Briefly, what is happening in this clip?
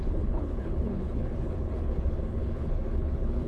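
The Volvo D9B310 9.4-litre diesel engine of a Volvo B9TL double-decker bus running, recorded close to the engine. A steady low rumble.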